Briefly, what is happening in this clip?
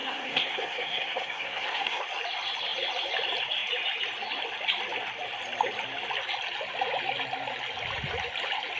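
Underwater water sound: a steady rushing hiss with scattered small clicks.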